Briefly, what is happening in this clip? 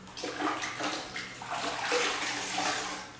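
Sponge being rinsed and squeezed out in a bucket of water.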